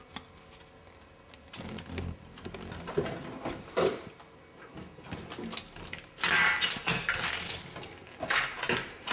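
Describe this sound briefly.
Horizontal window blinds rattling and clattering in irregular bursts as a cat paws and jumps at them, with quieter stretches in between.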